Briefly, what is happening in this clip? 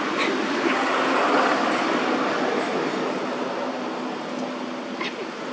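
Outdoor background of road traffic.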